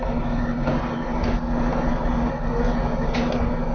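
A steady low hum with a rushing noise behind it, and a few faint, light clicks.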